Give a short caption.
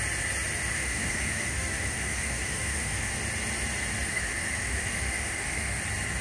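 BAAM large-format 3D printer running as its extruder head lays down a hexagonal wall, a steady machine hiss over a low rumble.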